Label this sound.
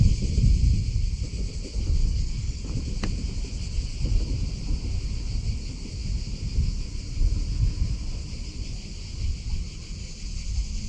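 insects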